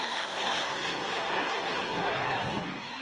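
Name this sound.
jet engine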